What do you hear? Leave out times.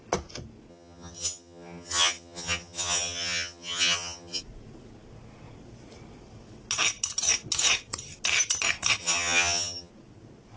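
Pestle pounding ginger in a mortar.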